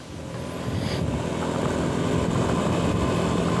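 Road traffic with motor scooter engines running, growing steadily louder.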